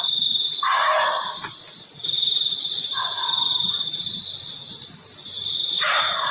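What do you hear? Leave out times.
Crickets trilling steadily in one continuous high note, with a fainter insect chirping at a regular pace above it. A few short, duller sounds come and go lower down.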